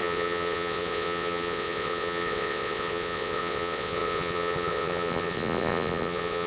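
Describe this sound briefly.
Paraffin blowlamp burning with a steady hiss as it preheats the hot bulb of a 1949 Bolinder-Munktell BM20's hot-bulb engine before starting.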